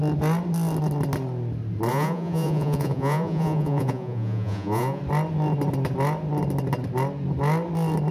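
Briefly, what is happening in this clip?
Nissan 350Z's 3.5-litre V6 being revved through a loud aftermarket dual exhaust.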